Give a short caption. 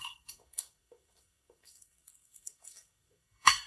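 Metal cutlery, a table knife with a spoon and fork, clinking and scraping against a white dinner plate while cutting chicken off the bone.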